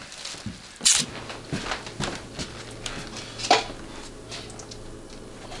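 A person handling things in a kitchen to get a drink. There is one sharp, loud clack about a second in, a second knock near four seconds, and light handling knocks and clicks over a low, steady hum.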